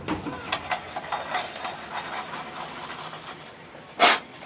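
Clicks and knocks of wood and metal as a screw-type apple cider press is worked by hand, quickest in the first second and a half. About four seconds in comes a short, louder clatter, the loudest sound here.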